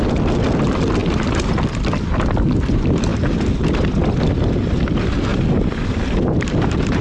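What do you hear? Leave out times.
Steady wind buffeting the microphone of a rider descending a dirt mountain-bike trail, under a constant rumble and small rattles from the ride.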